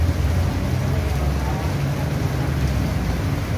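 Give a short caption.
Heavy rain pouring down on wet pavement, a steady hiss with a low rumble underneath.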